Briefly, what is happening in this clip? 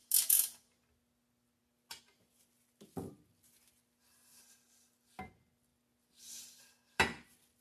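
Socket ratchet tightening a bolt on a steel belt grinder frame, its pawl clicking on each back-swing.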